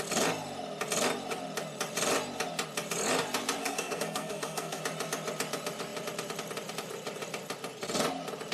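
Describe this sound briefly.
Lambretta scooter's two-stroke single-cylinder engine running.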